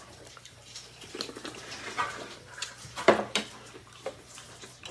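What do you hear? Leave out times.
Table sounds of a meal being eaten by hand and spoon: scattered small clicks and knocks of a spoon against ceramic bowls and plates, with mouth sounds of eating.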